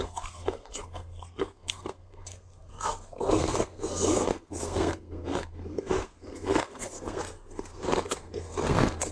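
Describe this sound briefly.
Round frozen ice discs being bitten and chewed.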